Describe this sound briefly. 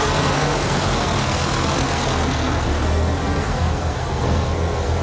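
Small vintage farm tractor engine running steadily as the tractor drives up and into a barn, growing louder as it comes close.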